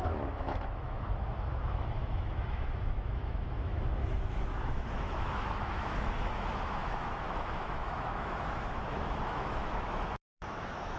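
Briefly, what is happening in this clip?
Jet airliner engines, a continuous roar with a deep rumble underneath.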